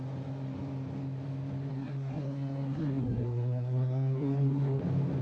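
BMW 328 roadster's two-litre straight-six engine running as the car drives past, a steady low engine note that swells louder about two and a half to three and a half seconds in as it comes close.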